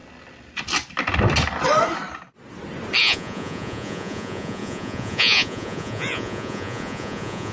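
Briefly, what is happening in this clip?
A crow calling in about five short, harsh caws over a steady outdoor hiss.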